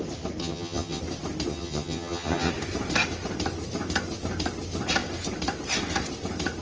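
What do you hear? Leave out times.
Rotary milking parlour running: a steady mechanical hum with rapid clattering clicks, as of the turning platform and the milking equipment.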